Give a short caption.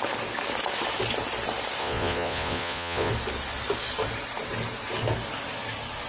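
Crab crackers deep-frying in the wire basket of an electric deep fryer: the hot oil gives a steady sizzle dotted with small crackles as the chips puff up.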